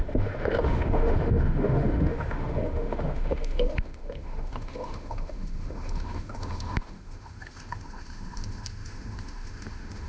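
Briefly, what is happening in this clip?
Underwater water noise during a breath-hold dive toward the seabed.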